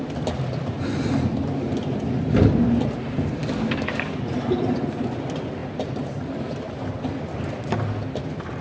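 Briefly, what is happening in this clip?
Busy tournament-hall ambience: a low murmur of voices with scattered clicks and knocks of chess pieces and clock buttons on nearby boards.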